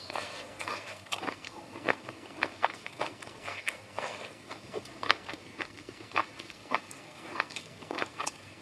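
Close-miked chewing and crunching of grilled pork intestine salad wrapped in fresh leafy vegetables. The crunches are irregular, a few a second, with soft mouth sounds between them. The meat is tough and chewy.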